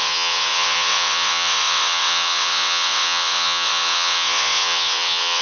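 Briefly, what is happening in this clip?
Steady, unbroken rasping noise of abrasive tool work on metal, dense and continuous with a fine rapid rattle in it.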